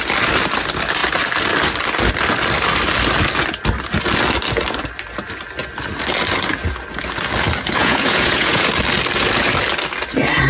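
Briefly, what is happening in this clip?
Thin clear plastic bag crinkling and rustling irregularly as hands pull at it and work it off a ring stretcher/reducer.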